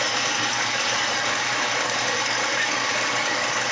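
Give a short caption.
Metal lathe running with its chuck spinning a workpiece, a steady mechanical hum and rattle.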